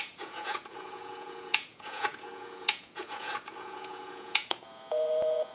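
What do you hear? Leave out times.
Western Electric 302 rotary dial being turned and spinning back, its pulses clicking over the phone line.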